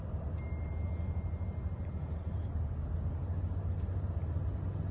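Steady low rumble of a moving car heard from inside the cabin: engine and road noise while driving.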